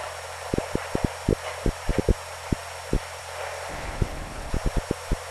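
A steady low hum with many short, dull thumps at an irregular pace, in clusters of up to several a second.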